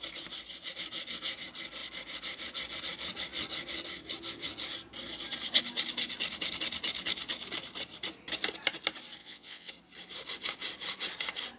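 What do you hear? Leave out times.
Toothbrush bristles scrubbing a graphics card's circuit board, cleaning off corrosion.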